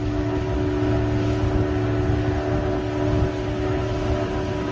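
Yamaha Enduro 15 two-stroke outboard motor running at a steady, unchanging pitch, driving a small open boat at speed, with water rushing past the hull.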